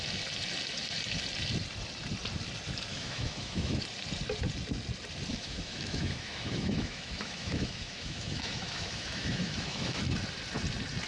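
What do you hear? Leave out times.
Meat sizzling on a small camp grill heated by solid fuel tablets.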